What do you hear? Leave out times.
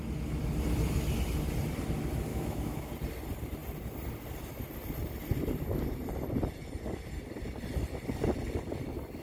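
A Class 60 diesel locomotive hauling loaded box wagons slowly round a curve.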